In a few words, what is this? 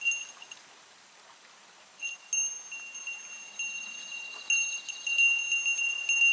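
bell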